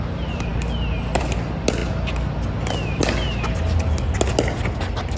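Pickleball paddles hitting the ball during a rally: four sharp pops spaced about one to one and a half seconds apart.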